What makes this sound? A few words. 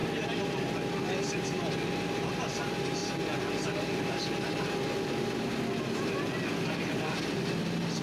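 boat engine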